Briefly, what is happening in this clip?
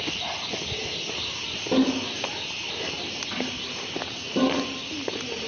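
A steady, high-pitched chorus of insects that slowly fades, with the crunch of footsteps on a gravelly road and a couple of brief, faint voices in the distance.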